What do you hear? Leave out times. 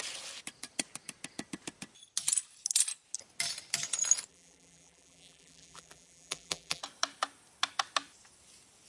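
Quick bursts of sharp clinks and knocks from hard pieces striking one another, from hand building work with bricks, sand and broken tile.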